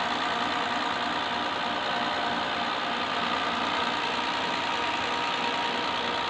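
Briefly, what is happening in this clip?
Six-cylinder Bosch inline diesel injection pump running steadily on a calibration test bench, driven by the bench motor, with an even level throughout.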